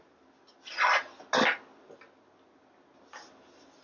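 Footsteps in slide sandals slapping and scuffing on a tile floor: two short steps a little after a second in, the second with a dull thump.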